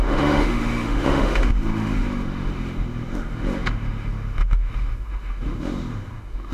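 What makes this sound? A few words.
pit bike engine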